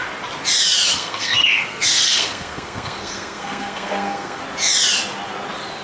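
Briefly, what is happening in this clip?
Black drongo calling.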